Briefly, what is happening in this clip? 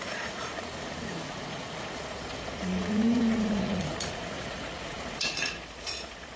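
Corviche (green-plantain fritter) frying in a small pot of hot oil: steady sizzling and bubbling while it is stirred with a metal spoon.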